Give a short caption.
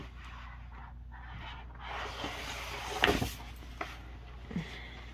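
Large glossy paper posters rustling as they are handled and turned over.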